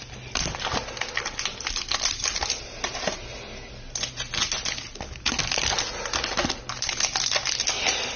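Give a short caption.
Foil wrappers of trading-card packs being torn open and crinkled by hand, in irregular bursts of crackling with short pauses between.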